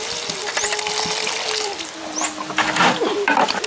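Hands rinsing a basin of June beetles in water: trickling and sloshing as the wet beetles are stirred, with two sharp, loud clatters about three and a half seconds in.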